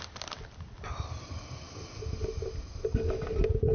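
A man snoring, a steady nasal tone that grows into a few low snorts towards the end. At the very start the plastic wrapping of a toilet-paper pack crinkles briefly.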